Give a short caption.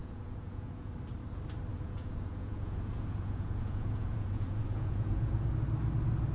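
Cabin noise inside a moving Solaris Urbino 18 IV articulated city bus: its Euro 6 diesel engine runs with a steady low drone and a faint steady whine, with a few short knocks and rattles.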